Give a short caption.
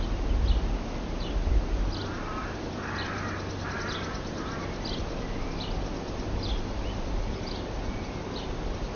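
Outdoor spring birdsong.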